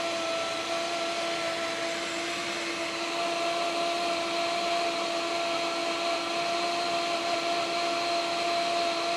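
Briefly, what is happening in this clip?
Electric countertop blender with a glass jug, its motor whirring at a steady pitch as it blends liquid pancake batter.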